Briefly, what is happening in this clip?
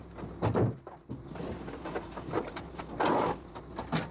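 Knocks and clanks of concrete wall formwork being stripped and handled, with runs of rapid knocking, over a steady hum.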